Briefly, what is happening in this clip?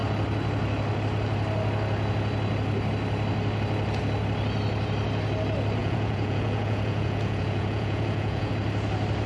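Steady low hum over a constant background of street noise, unchanging throughout.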